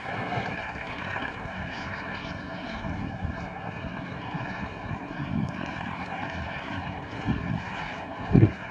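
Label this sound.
tractor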